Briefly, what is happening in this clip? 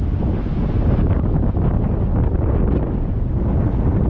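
Heavy wind noise buffeting the microphone: a loud, steady rumble that wavers slightly in strength throughout.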